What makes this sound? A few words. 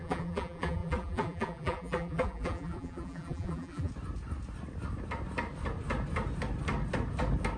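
power hammer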